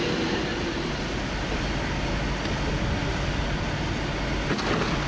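A Class 390 Pendolino electric train running past with a steady two-note electrical hum over rumble, which stops after about a second and a half. Then a Class 350 Desiro electric unit comes in towards the platform with a steady rumble and hiss of wheels on rail.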